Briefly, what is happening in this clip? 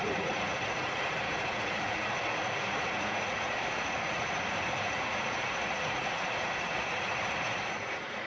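Milling machine face-milling cast iron with a three-flute face mill carrying triangular carbide inserts, hand-fed on a deeper pass of about 25 thousandths.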